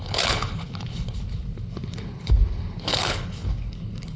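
A deck of oracle cards being shuffled by hand: two soft swishes of the cards about three seconds apart, each with a low bump just before it.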